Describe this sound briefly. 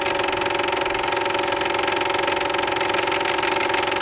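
Cine film projector running: a steady mechanical whirr with a fast, even clatter and a fixed hum, unchanging throughout.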